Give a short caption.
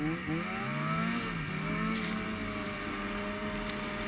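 Two-stroke snowmobile engine running under the rider, its revs rising and falling with the throttle, with wind noise over the helmet microphone.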